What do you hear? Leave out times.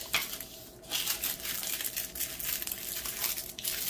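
Small plastic bags of diamond-painting drills being handled and sorted, crinkling.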